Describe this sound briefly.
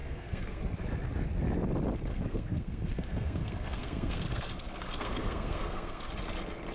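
Wind buffeting the microphone of a camera mounted on a mountain bike, over the rattle and knocks of the bike rolling along a dirt and rock trail.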